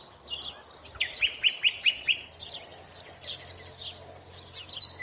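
Small songbirds chirping and twittering, several at once, with a quick run of short downward-sliding notes between about one and two and a half seconds in.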